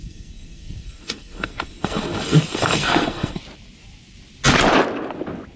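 Shuffling and a few sharp clicks as a shotgun is brought up, then a single loud shotgun blast about four and a half seconds in, dying away over most of a second.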